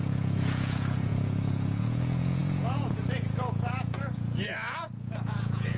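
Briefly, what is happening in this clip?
Nissan 200SX engine revved hard and held at high rpm through a large hood-mounted exhaust pipe, loud and steady.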